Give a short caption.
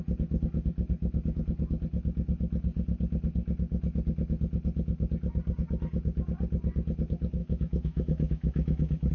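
Kawasaki Ninja 250R's carbureted parallel-twin engine idling through a short aftermarket slip-on muffler.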